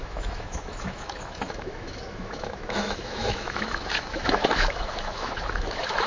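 Shallow water sloshing and splashing, with scattered short splashes over a steady wash of noise.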